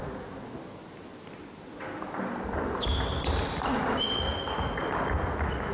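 Table tennis rally: the celluloid ball clicks sharply off bats and table, and shoes squeak on the wooden hall floor from about halfway. Near the end a voice breaks in loudly.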